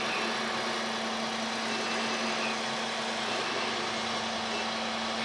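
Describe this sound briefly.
Radio-controlled model excavators working, with a steady mechanical hum throughout.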